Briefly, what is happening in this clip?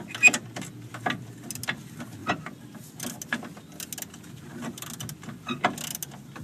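Hand socket ratchet clicking in short irregular runs with scattered sharper metal clicks, as a rusty screw is worked loose overhead.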